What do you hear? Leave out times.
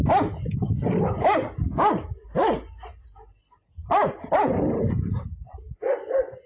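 Two dogs play-fighting, barking many times in short, sharp barks.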